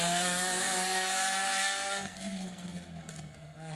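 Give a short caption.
Hill-climb rally hatchbacks' engines revving hard under full acceleration.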